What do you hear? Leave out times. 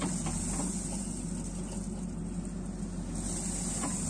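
A diesel engine runs steadily at idle.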